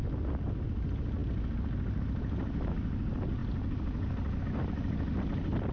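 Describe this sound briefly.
Steady, loud low rumble of a vehicle on the move, with wind noise on the microphone.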